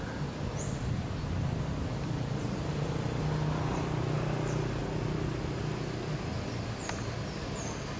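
Low, steady engine hum of a coach bus rolling slowly closer, with a few short high bird chirps over it.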